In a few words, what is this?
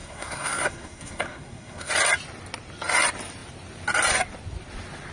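scraping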